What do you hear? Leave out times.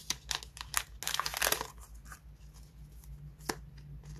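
Hands sifting through and handling a bundle of die-cut paper stickers.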